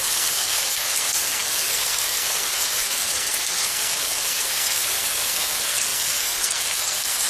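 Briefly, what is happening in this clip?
A steady rain ambience: an even hiss of falling rain with faint fine patter, unchanging throughout.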